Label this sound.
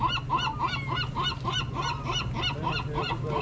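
gull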